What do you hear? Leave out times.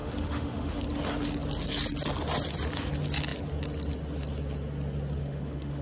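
Close handling noise as fishing line and a bobber are worked by hand against the phone.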